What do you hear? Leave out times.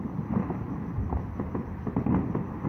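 Neighborhood consumer fireworks and firecrackers going off all around.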